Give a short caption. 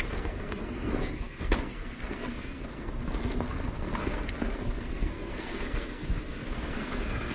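Mountain bike rolling down a dirt trail: steady wind rush on the camera microphone over the rumble of the tyres, with frequent clicks and rattles from the bike.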